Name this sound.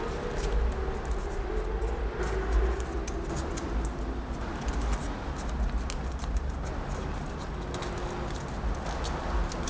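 paper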